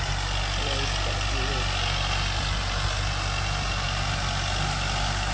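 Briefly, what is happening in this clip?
Compact tractor's engine running steadily under load in first gear at about 1500 rpm while it pulls a cultivator through the soil.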